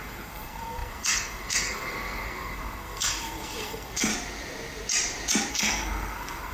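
Seven quiet, sharp clicks at irregular intervals, three of them in quick succession near the end, over a very quiet background with a faint tone that slowly rises and falls.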